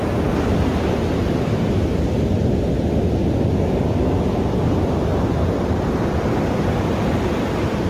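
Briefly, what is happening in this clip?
Ocean surf.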